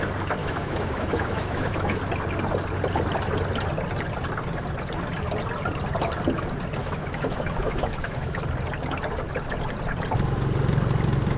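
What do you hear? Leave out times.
Outboard motor running as a small aluminium jon boat moves along a river, with water rushing and splashing at the hull.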